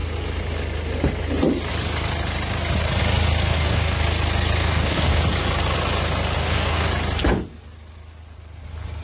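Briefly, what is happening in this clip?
Kia Sportage turbo-diesel engine idling with a steady low hum.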